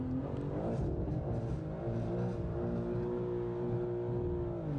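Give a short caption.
BMW M4 G82's twin-turbo straight-six heard from inside the cabin under hard driving. The revs waver up and down, hold high and steady.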